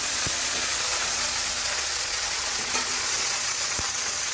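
Broccoli florets sizzling as they stir-fry in a metal kadai. A metal spatula stirs them, knocking sharply against the pan about half a second in and again near the end.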